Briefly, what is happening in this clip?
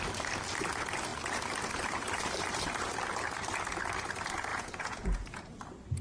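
Audience applauding.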